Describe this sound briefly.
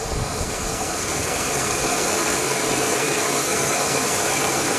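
Steam railway train.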